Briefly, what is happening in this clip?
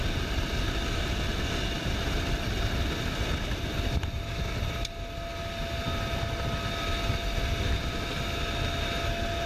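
Steady drone of a UH-1Y Venom's twin turbine engines and rotor heard from inside the cabin at the open door, with steady whines over a deep rumble.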